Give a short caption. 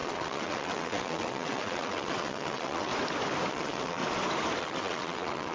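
River water rushing steadily, an even, unbroken sound of flowing current.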